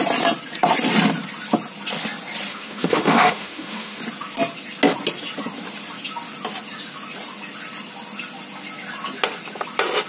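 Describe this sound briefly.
A plastic rice paddle stirring and breaking up cooked rice in a rice cooker's metal inner pot, knocking and scraping against the pot in quick, irregular strokes.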